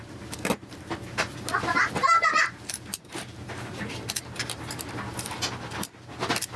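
Hand wire stripper being worked on thin hookup wire as a jumper wire is cut and stripped: an irregular scatter of sharp clicks and snaps with small metallic rattles.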